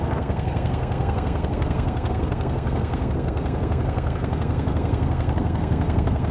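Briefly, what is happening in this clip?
Motorboat engine running steadily with a rapid, even putter.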